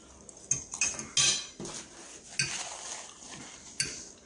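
A metal fork clinking against a dish, about six short sharp clicks while someone eats, the loudest about one and a half seconds in.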